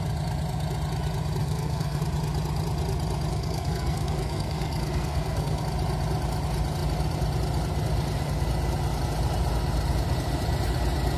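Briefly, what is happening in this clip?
Diesel locomotive engine running as the locomotive approaches hauling passenger coaches.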